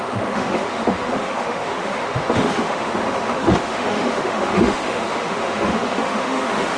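Fast mountain river water rushing steadily around a wooden raft, with a few short, sharp sounds about a second apart standing out above it.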